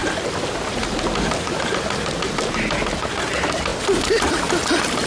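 Water pouring off a wooden mill chute onto a waterwheel: a steady splashing with many small drips and spatters. A few short squeaky sounds come in near the end.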